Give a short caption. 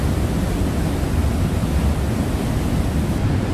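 Glacier-fed waterfall pouring through a narrow rock gorge: a loud, steady rush of falling water, heaviest in the low end.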